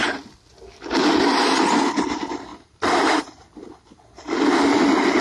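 Hart 20-volt battery RC truck's electric motor running and its tyres spinning on loose dirt in short throttle bursts, each a second or so long with quiet gaps between: one ending just after the start, one about a second in, a brief one near the middle and another toward the end.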